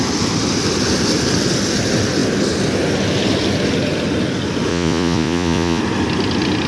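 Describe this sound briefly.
Panesar combine harvester running steadily close by while cutting paddy, its engine and threshing machinery making a continuous loud mechanical din.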